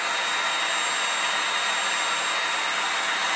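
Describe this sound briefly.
Hand-held electric heat gun switched on.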